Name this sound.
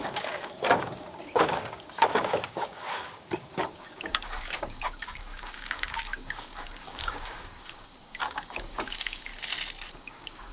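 water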